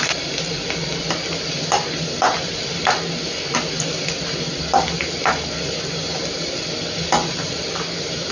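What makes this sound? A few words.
frying oil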